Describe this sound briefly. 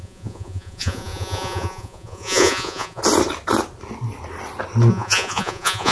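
Person eating spicy beef soup with glass noodles.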